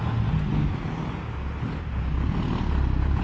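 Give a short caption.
Heavy diesel trucks. First a road train with tanker trailers passes with a steady broad noise.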